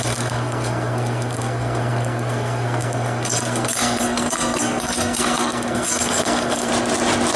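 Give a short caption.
Knife sawing through the crisp crust of a freshly baked bread loaf: a dense run of crackles and crunches, over a low steady hum.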